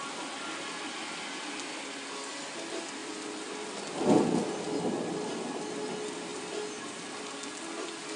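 Steady rain, with a sudden clap of thunder a little before halfway through that rumbles away over a second or two.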